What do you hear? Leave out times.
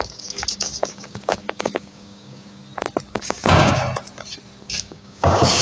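Scattered light clicks and knocks.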